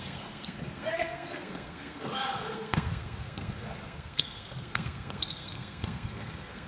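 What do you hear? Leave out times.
A basketball bouncing and being dribbled on a wooden sports-hall floor, with sharp knocks throughout.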